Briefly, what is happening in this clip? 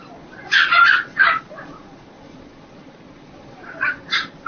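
A dog barking in short, sharp barks.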